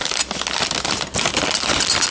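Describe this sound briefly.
Packaging of a miniature airliner model being unwrapped.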